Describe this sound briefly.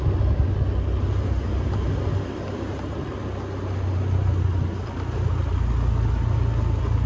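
Road noise from a vehicle travelling along a street: a loud, steady low rumble of engine, tyres and wind on the microphone, with traffic around it.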